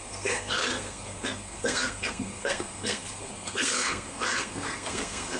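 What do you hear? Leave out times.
A person's breathy exhalations: a few short puffs of breath.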